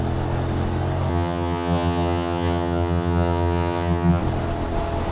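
2006 Ducati Monster 620's air-cooled L-twin engine running steadily at highway speed, with wind noise. About four seconds in the engine note dips briefly, then picks back up.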